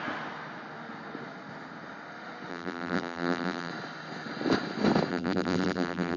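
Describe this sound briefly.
Hitachi Zaxis 350LC tracked excavator running with its diesel engine at a steady note.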